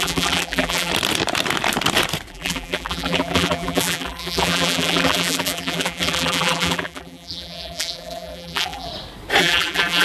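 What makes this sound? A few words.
paper bag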